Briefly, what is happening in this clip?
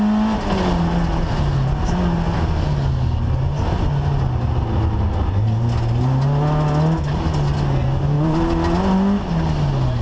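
Peugeot 205 GTI Mi16's 16-valve four-cylinder engine heard from inside the car under hard rally driving.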